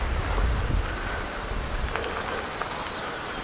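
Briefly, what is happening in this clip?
Wind buffeting the microphone of a camera on a moving bicycle.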